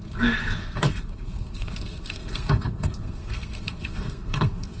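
Potato masher mashing bananas in a bowl: three heavy thumps of the masher against the bowl, roughly a second and a half apart, with a lighter knock and quieter mashing noise between.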